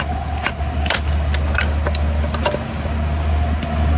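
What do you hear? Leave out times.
Batoning firewood.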